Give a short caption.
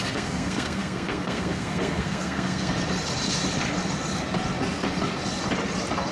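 Railway passenger coaches rolling past, their wheels clicking irregularly over the rail joints over a steady rumble.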